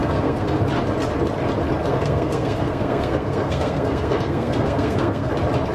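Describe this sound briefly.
Line-shaft-driven metal lathe running with its four-jaw chuck turning a steam engine piston rod for thread cutting, giving a steady clatter of gears and fine ticking.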